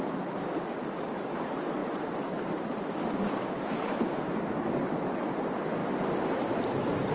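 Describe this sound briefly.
Sea water washing and rushing around the kayak, with wind on the microphone.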